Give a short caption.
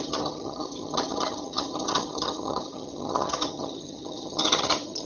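Small vibrating robot ladybug toy clicking and skittering on a laminate floor as cats bat at it: faint, irregular light taps.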